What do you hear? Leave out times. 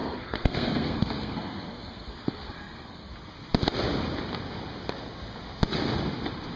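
Aerial fireworks shells bursting overhead.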